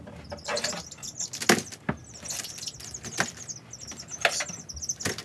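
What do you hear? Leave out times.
Four-week-old chicks peeping in short, high chirps as they are handled and set down, with wings flapping and sharp rustles and scratches on the newspaper lining.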